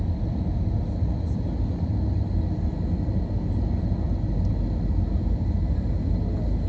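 Jet airliner cabin noise heard from a window seat on the landing approach: a steady low rumble of the turbofan engines and airflow, with a faint high whine over it.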